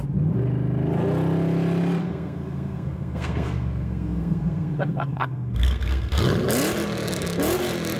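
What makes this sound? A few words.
car engine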